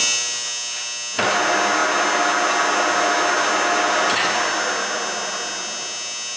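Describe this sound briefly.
Nardini MS-1440E engine lathe's headstock running with the chuck spinning: a steady hum and whine of the three-phase motor and gearing.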